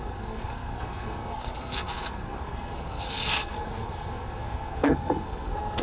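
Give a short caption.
Crickets chirping in a steady, even pulse under a faint steady hum.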